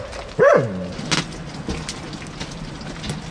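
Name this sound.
dog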